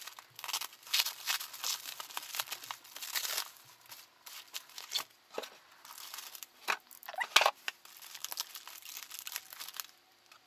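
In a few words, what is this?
plastic packaging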